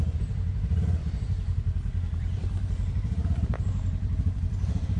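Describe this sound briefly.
Side-by-side UTV engine running at low speed, a steady low rumble, while the machine crawls over rock ledges.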